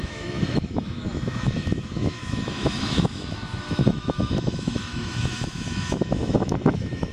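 Radio-controlled model helicopter flying overhead: uneven rotor and motor noise with a thin whine above it.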